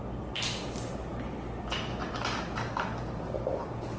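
A few soft knocks and rustles of a plastic measuring spoon and a plastic bottle of aloe concentrate being handled, with the spoon set down on the counter, over a steady low hum.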